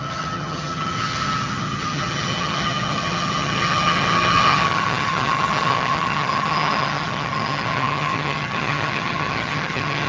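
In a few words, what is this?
freight train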